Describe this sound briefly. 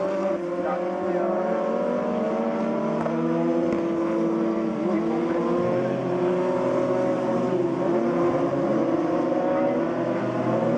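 Several open-wheel single-seater racing cars driving past at speed, their engines revving high, rising and falling in pitch with gear changes as they accelerate and brake through the corners, the sounds of several cars overlapping, over a steady hiss from tyres on the wet track.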